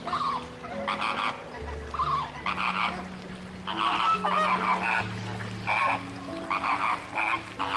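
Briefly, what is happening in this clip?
A flock of flamingos honking, many short goose-like calls overlapping.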